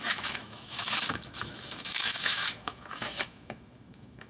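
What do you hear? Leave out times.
Sheets of tracing paper, tissue paper and crinkled transfer foil rustling and crinkling as they are moved about, in several short bursts.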